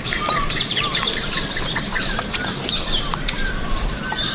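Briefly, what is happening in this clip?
Wild birds chirping and calling in dense short notes throughout.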